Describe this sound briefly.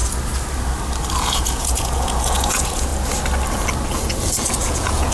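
A man biting and chewing a large piece of meat grilled over an open fire, with many small scattered clicks over a steady low rumble.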